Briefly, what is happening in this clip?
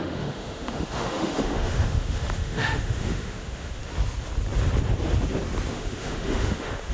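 Wind buffeting the microphone during a snowboard run, with a continuous rushing hiss of the board sliding through snow and heavy low rumble.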